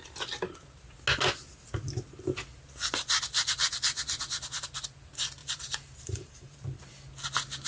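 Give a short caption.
Quick rubbing and dabbing strokes of an ink applicator against the torn edges of a paper scrap, inking them.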